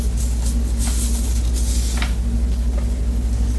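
Fast boat's engine running as a steady low drone with a slight regular pulse, under a faint hiss of wind and water.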